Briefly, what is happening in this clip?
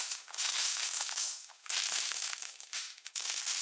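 Sequin- and glitter-packed slime squeezed and stretched by hand, giving dense crackling and crinkling with sticky pops.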